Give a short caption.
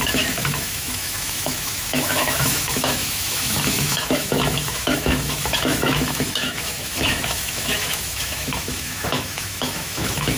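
Shell-on prawns frying in butter in a wok, sizzling steadily, while a metal spatula and ladle scrape and knock against the pan as they are stirred and tossed.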